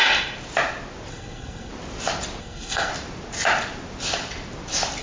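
Chef's knife dicing peeled tomatoes on a wooden cutting board: seven separate knocks of the blade against the board, unevenly spaced, the first the loudest.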